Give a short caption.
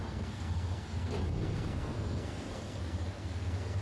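Engine of a Bomag BW 65H walk-behind double-drum roller idling with a steady low hum.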